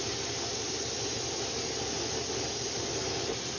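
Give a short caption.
Gravity-feed air spray gun hissing steadily as it sprays base coat paint.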